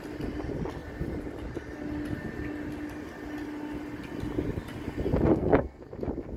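Wind buffeting the microphone in an uneven low rumble, with a faint steady hum underneath. A stronger gust comes about five seconds in and drops away sharply.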